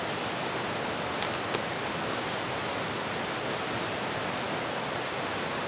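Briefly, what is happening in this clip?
Steady rush of a fast river running over rapids, broken by a few sharp clicks.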